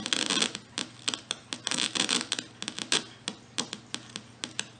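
Irregular crackling and popping from a small speaker as its bare wire is scratched against a 9-volt battery lead, the contact sparking as it makes and breaks.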